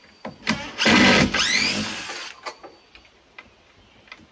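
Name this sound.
drill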